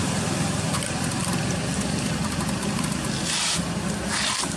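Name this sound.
vehicle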